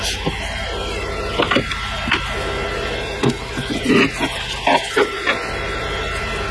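A series of sharp clicks and knocks from shaving things being handled on a tabletop, a hand razor and an aerosol can of shaving foam picked up and set down, over a steady hum. The sharpest click comes about halfway; the rest are scattered over a few seconds.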